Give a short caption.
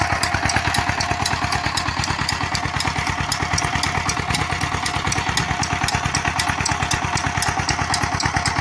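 Chief 23 hp single-cylinder diesel engine running steadily with a rapid, even exhaust beat, driving a tube-well water pump by flat belt.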